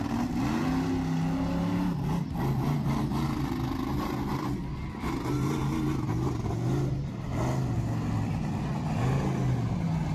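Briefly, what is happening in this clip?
Monster truck engine revving hard, its pitch rising and falling repeatedly as the throttle is worked through freestyle moves.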